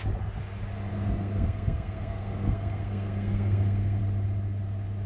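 Steady low electrical hum and fan whir from a solar inverter driving an induction cooktop under heavy load, with a stainless kettle of water rumbling as it nears a rolling boil.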